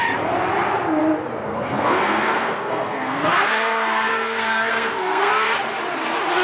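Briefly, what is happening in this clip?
Drift car engines revving hard, pitch swinging up and down, with tyre squeal and skidding.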